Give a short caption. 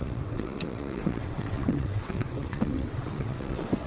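Surf washing and breaking over a rocky reef flat, with wind buffeting the microphone.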